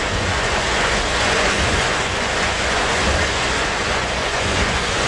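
Heavy rain and rushing floodwater: a steady even hiss over a low rumble.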